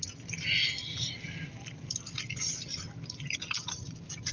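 A person biting into and chewing a chicken cheesesteak sub, faint mouth sounds with scattered small clicks.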